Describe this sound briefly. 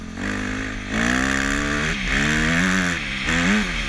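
Off-road motorcycle engine under way, with wind rush on the microphone.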